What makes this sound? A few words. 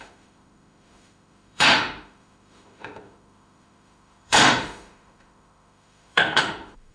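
belt grinder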